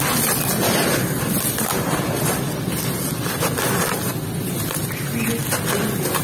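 A damp chunk of sand-and-cement mix with black gravel crumbling in the hand, gritty grains and pebbles pouring back into a plastic basin with a running patter and scattered sharp crunchy clicks.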